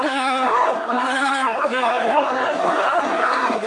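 A group of young people's voices talking and shouting over one another, excited and lively, close to the microphone.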